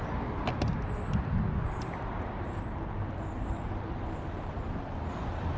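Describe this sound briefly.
City street traffic heard from a moving bicycle: a steady rush of road noise, with car and bus engines passing and fading.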